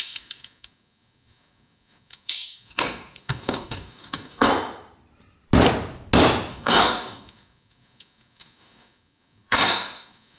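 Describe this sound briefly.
Hammer blows on metal scrap, sharp strikes coming in irregular clusters of two to four with pauses between, each ringing briefly.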